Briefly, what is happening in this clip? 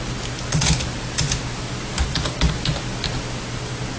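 Typing on a computer keyboard: short runs of keystrokes with pauses between them, over a faint steady low hum.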